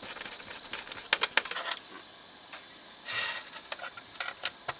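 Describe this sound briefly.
Screws being driven into a plastic radio-cassette case with a hand screwdriver: several spells of rapid clicking and scraping, with knocks from handling the case.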